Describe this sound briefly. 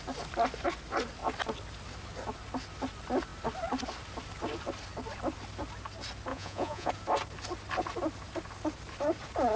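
Newborn Iberian wolf pups whimpering and squeaking.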